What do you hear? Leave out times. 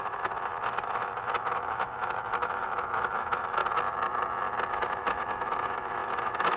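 Stepper motor turning the knob of an old NTE antenna rotor controller through an aluminium shaft hub and bracket: a steady whine with a fine, rapid rattle as it drives the rotor to a new heading.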